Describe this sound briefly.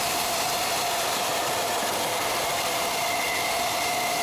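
Container freight train hauled by an EF210 electric locomotive running through a station without stopping.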